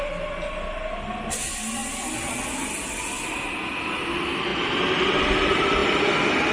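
Seoul Metro Line 9 subway train with its motors whining. The tones rise steadily in pitch from about halfway through, as a train pulling away would. A high hiss lasts about two seconds near the middle.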